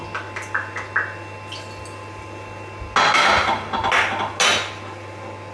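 Kitchen clinks and knocks: faint clicks, then a loud knock about two and a half seconds in followed by two sharp clinks, as a fish sauce bottle is set down on the countertop among glass and ceramic dishes.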